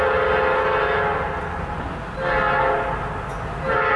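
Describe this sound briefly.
Nathan Airchime P5 air horn on a Norfolk Southern GE AC44C6M locomotive sounding the long, long, short, long grade-crossing signal.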